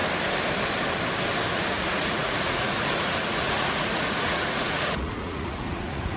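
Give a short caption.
Waterfall pouring over rock.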